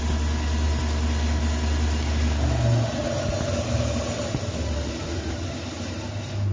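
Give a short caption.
Kolbe K 430 bandsaw running without cutting: a steady motor hum with the whir of the blade.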